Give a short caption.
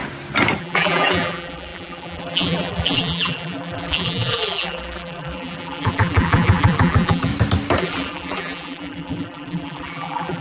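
Rusty metal parts of an old rolling planer being knocked and clanked against each other and a steel workbench as they are taken apart.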